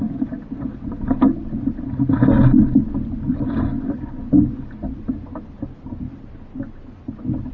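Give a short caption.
Water splashing and sloshing against a small boat's hull.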